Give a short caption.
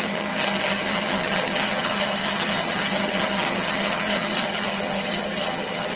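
Chester DB10 lathe running with its spindle turning a brass workpiece while a small tap is fed in from the tailstock chuck: a steady motor hum.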